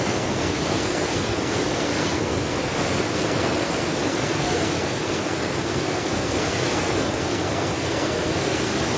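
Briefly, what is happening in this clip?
Small waterfall pouring over boulders into a rock pool close by: a steady, even rush of falling water.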